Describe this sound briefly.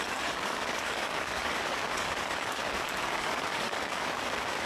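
Steady rain falling on the tent canopy overhead, with a few sharper single drops.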